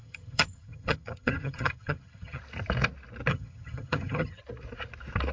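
Irregular knocks, clatters and thumps close to the microphone, over a low rumble, as someone moves about and handles gear on a bass boat's deck.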